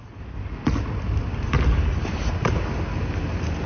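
A basketball bouncing on a concrete court: three sharp bounces a little under a second apart, over a low steady rumble.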